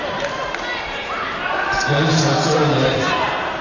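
A man speaking in a large hall over background chatter, with a couple of soft thuds in the first half.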